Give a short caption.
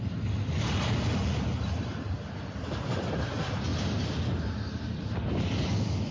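Intermodal freight train's cars rolling past.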